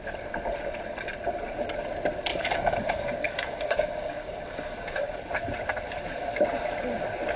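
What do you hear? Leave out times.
Underwater sound in a pool: a steady hum with sharp clicks and knocks from underwater hockey sticks striking the puck and the pool floor.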